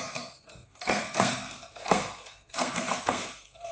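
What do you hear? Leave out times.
Metal clicks, clinks and knocks of a mortise door lock body and its cylinder being screwed in and handled. A run of light quick clicks gives way to a dense stretch of taps and clinks.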